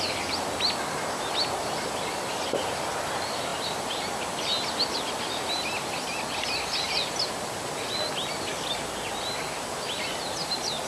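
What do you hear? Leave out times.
Small birds chirping and calling over and over, many short notes through a steady background hiss.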